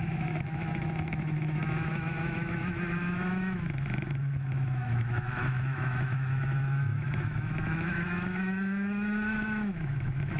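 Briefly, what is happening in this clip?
Racing kart engine at full throttle. Its pitch climbs steadily along each straight and drops sharply each time the driver brakes and lifts off, several times over.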